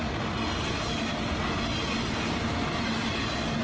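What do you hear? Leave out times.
A Florida East Coast freight train's autorack and intermodal cars rolling past, a steady heavy rumble and clatter of steel wheels on the rails.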